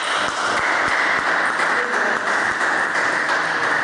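Irregular light taps and pings of a table tennis ball bouncing on the table and parquet floor, over a steady hiss.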